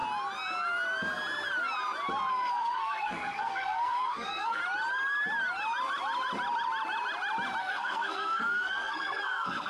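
Several fire brigade vehicle sirens sounding at once, their slow rising-and-falling wails overlapping. A fast yelping siren grows stronger through the second half.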